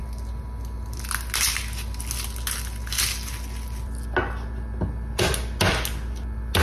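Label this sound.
knife chopping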